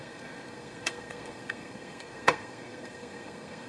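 Two clicks as a fuel sender unit and multimeter test probes are handled: a faint one about a second in and a sharper, louder one about two and a half seconds in, over a steady hiss.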